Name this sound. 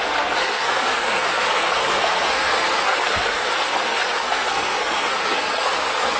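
running water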